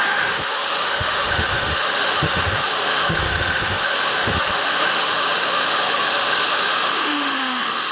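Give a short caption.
Angle grinder cutting off the tail tip of a conch shell: a steady motor whine under a harsh grinding hiss.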